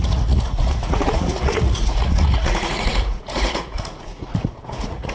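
Running footsteps on dry dirt and gravel, an irregular clatter of steps with gear rattling. Heavy low thumps from the jolting of a body-worn GoPro are strongest in the first couple of seconds.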